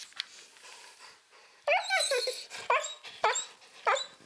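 Bouvier des Flandres whining for attention: a drawn-out whine about one and a half seconds in, then five short, high-pitched barks at roughly half-second intervals.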